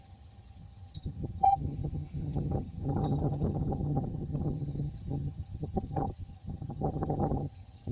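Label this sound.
microphone noise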